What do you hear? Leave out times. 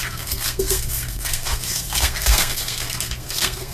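Plastic trading-card pack wrapper crinkling and tearing as it is ripped open and peeled off the cards.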